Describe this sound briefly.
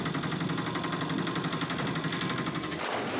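Toy auto rickshaw running with a fast, even rattle over a low hum.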